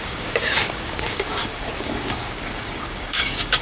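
A metal ladle stirring and scooping egg-and-tomato soup in an aluminium pot, with light scrapes and clinks, then two sharp clinks of the ladle near the end as soup is served into a bowl.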